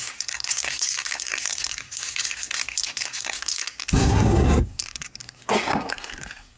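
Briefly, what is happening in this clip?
Aerosol spray-paint cans hissing in separate short bursts, with busy scraping, crackling and tearing of paper and stencils being worked over the board in between.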